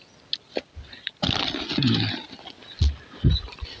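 Scattered light clicks, a crunching rustle and two sharp knocks: a cast net and freshly caught mullet being handled on gravelly ground.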